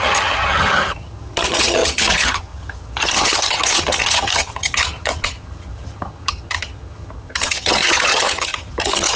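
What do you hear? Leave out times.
Plastic wrapper of a bag of Cadbury Dairy Milk mini eggs crinkling and tearing as it is handled and opened, in repeated short bursts of rustle with brief pauses between.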